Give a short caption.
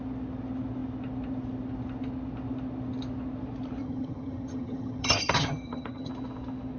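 Wrench working the mounting bolts out of a marine engine's raw water pump, with faint small clicks.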